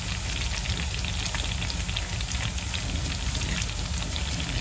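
Thick cornmeal porridge bubbling in a steel pot on the stove: a faint, steady patter of small pops.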